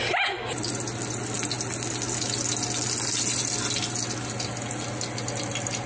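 Spice-rubbed ahi tuna steak sizzling as it sears in hot oil in a pan, with a steady hiss and light crackling while tongs turn it. A brief loud sharp sound comes about half a second in.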